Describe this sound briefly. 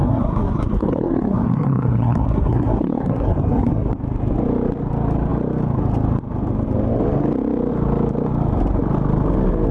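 Enduro motorcycle engine heard from on board the bike, revving up and down over and over as it rides a bumpy dirt trail.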